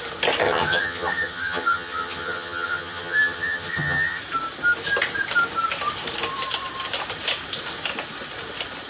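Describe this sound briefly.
Washing up: dishes and plastic baby bottles knocking against each other a handful of times over a steady hiss.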